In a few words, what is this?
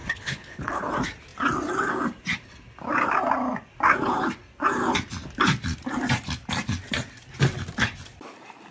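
dog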